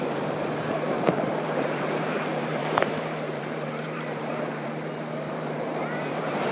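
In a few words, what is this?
ocean waves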